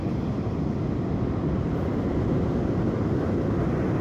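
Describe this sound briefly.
Waves breaking on a sandy beach, mixed with wind buffeting the microphone.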